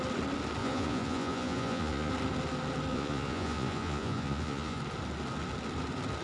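Steady rush of heavy rain and tyre spray heard from inside a moving car's cabin, with a steady car engine hum beneath.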